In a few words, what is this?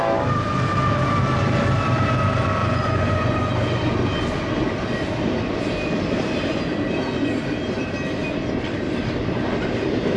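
freight train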